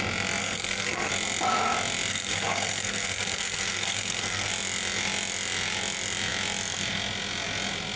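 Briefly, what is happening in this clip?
Small electric motor of a handheld Magnessage magnetic massager running with a steady hum.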